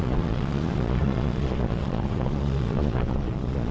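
Wind rushing over the microphone on a moving small boat, with the low, steady drone of the boat's engine underneath.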